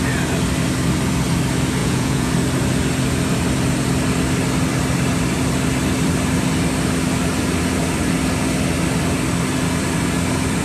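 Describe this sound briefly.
Pitts aerobatic biplane's engine and propeller heard from the cockpit in flight: a steady, even drone of low tones with a constant rush of air over it.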